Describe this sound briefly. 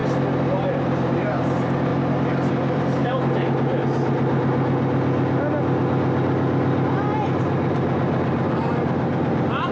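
A tank's freshly started engine running loudly at a steady, unchanging pitch, with voices raised over it now and then.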